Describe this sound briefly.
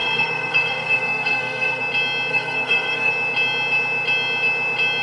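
A steady mechanical hum runs throughout.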